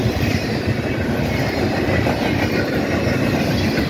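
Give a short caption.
Double-stack intermodal freight cars rolling past close by: a steady, loud rumble of steel wheels on rail, with a regular clatter of wheels running over the rail joints.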